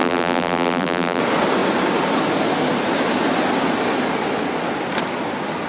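PKP Intercity passenger train hauled by an EP09 electric locomotive rolling past a platform: a steady noise of wheels on rails that slowly fades, with a brief sharp sound about five seconds in.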